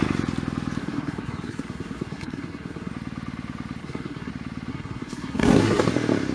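Kawasaki W800's air-cooled 360-degree parallel-twin engine running close by, then idling with an even pulse. It is revved once about two-thirds of the way through, and the sound dies away near the end.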